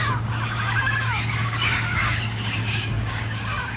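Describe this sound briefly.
A flock of wild Amazon parrots calling over one another, many squawking calls overlapping without a break. This is the noisy chorus of the flock gathering at its communal roost at dusk.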